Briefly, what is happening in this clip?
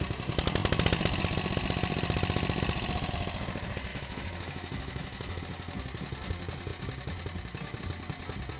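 Old Nissan single-cylinder stationary engine running steadily after repair, a fast, even chugging of its firing strokes.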